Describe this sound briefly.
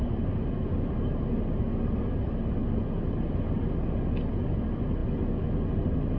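Steady low rumble and hiss inside a car's cabin, unchanging throughout.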